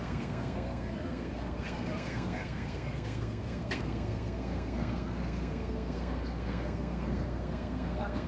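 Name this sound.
carnival crowd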